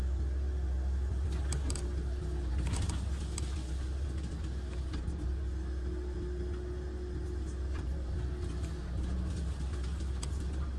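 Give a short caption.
Kobelco amphibious excavator's diesel engine running steadily as a deep, even drone while the arm digs through reeds, with a few faint clicks scattered through it.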